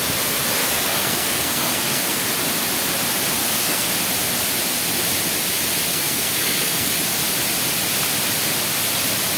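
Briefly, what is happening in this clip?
Arvalem waterfall, a 50 m drop into a pool, rushing as one steady, unbroken wash of water noise.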